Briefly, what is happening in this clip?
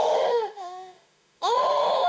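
A seven-month-old baby's voice: a few short, quieter sounds.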